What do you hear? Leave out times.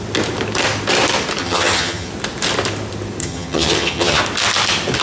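Plastic zip-top freezer bags of marinated chicken being pressed flat and handled: faint, irregular crinkling and rustling of plastic, with a few sharper clicks.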